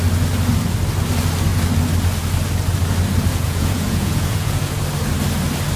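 Boat engine running steadily under way, a constant low drone, over the hiss of wind and rushing wake water.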